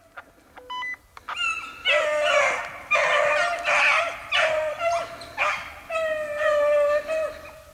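Pack of beagles baying on a rabbit's scent trail: several hounds giving long, overlapping bawls that start about one and a half seconds in and die away near the end.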